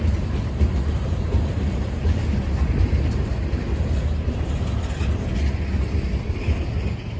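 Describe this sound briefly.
Freight train of tank cars rolling past, its steel wheels rumbling steadily on the rails, with scattered sharp clicks from the wheels.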